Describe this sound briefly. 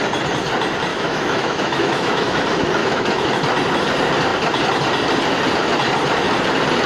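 Subway train running past on elevated tracks.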